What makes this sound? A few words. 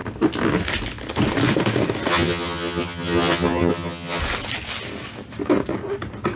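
plastic wrap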